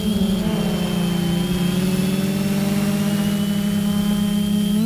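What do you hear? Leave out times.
Motor and propellers of an FPV aircraft heard from its onboard camera: a steady drone with a high whine that rises and falls a little with throttle.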